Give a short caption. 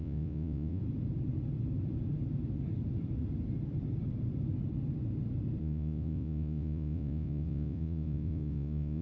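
Steady low roar of a Boeing 767-300ER's engines and rushing air, heard inside the passenger cabin as the airliner climbs after takeoff.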